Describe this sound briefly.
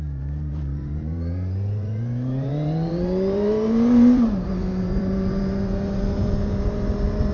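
Kawasaki Z1000SX's inline-four engine heard from the rider's seat while riding.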